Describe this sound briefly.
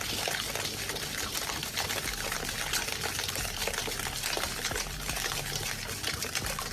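A wooden spoon stirring and mashing soft butter into a wet mix of sugar and eggs in a bowl: steady wet squelching and scraping, with many small clicks of the spoon against the bowl.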